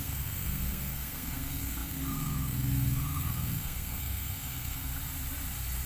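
Spiral-cut potato deep-frying in hot oil, a steady sizzle. Under it runs a low engine-like rumble that swells and fades around the middle.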